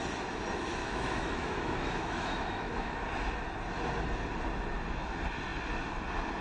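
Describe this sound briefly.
Boeing 767-300 freighter's turbofan engines running as it taxis onto the runway for takeoff.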